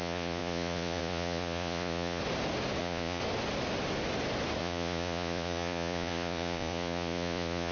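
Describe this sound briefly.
Socata TB20 light aircraft in cruising flight: a steady, loud rush of wind and engine noise heard from outside the airframe, unchanging throughout.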